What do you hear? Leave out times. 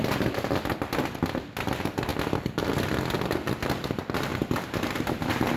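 Ground firecrackers going off on a street, spraying sparks in a dense, rapid crackle of many small bangs that starts suddenly and doesn't let up.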